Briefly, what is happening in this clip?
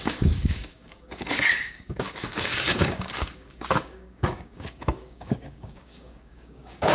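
Plastic wrapping and foil trading card pack wrappers being ripped open and crinkled by hand, a string of irregular tearing and crackling noises.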